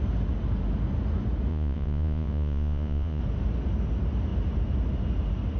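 Series N700S Shinkansen running, heard from inside the passenger car: a loud, steady low rumble with no break or change.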